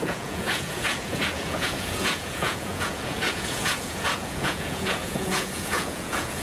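Steam locomotive J549 working along, its exhaust beats coming evenly at about three a second with steam hiss, over a steady rumble of the train running on the rails.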